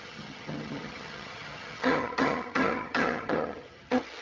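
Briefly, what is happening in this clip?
Hard knocks on solid wood as the bed's frame parts are tapped and fitted together.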